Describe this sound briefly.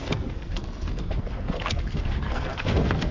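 Wind buffeting the microphone on a kayak at sea, with water splashing at the side as a fish is pulled to the surface. Scattered knocks and clicks come from the fish and gear being handled on the plastic kayak deck.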